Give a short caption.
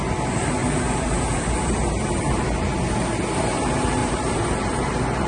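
EFI Vutek GS3250 LX Pro wide-format LED UV inkjet printer running: a steady, even whirring noise with a faint hum.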